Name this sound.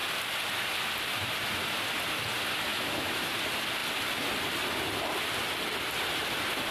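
thunderstorm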